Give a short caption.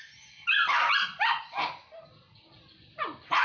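Two dogs barking at each other in a squabble over food.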